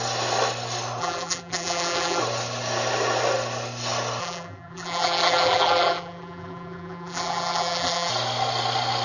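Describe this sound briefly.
Wood lathe running with a steady low hum while a hand-held turning tool cuts a spindle of wooden knobs. The rasping cut comes in passes, with several short pauses where only the lathe hum remains.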